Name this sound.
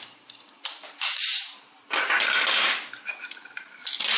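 plastic blocks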